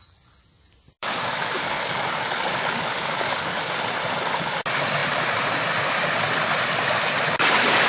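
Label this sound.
stream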